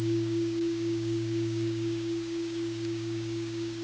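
A steady low sustained tone with a second, higher tone above it, slowly fading: a meditation drone of the kind used as background for guided meditation.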